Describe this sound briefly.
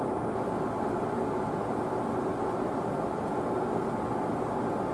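Yoro Railway electric train heard from inside the carriage.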